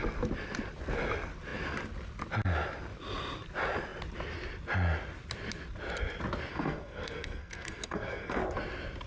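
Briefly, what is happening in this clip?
A person's heavy breathing close to the microphone, with four hard exhalations that fall in pitch. Between them come quick clicks and rattles.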